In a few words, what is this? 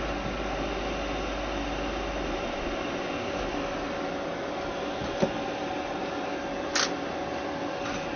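hum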